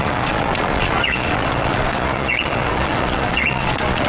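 A bird giving a short chirping call four times, about once every second, over a steady background of outdoor noise.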